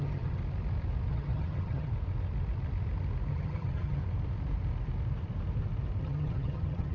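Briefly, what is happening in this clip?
Steady low engine rumble from antique farm tractors idling and driving by at low speed.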